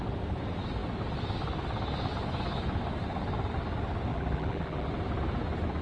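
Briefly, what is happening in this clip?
Steady rumble of vehicles and machinery outdoors.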